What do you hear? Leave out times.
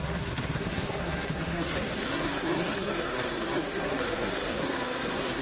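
Homemade band sawmill with its blade on two car wheels, running with a steady engine drone.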